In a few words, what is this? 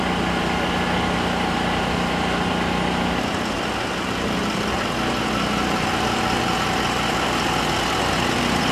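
vehicle engine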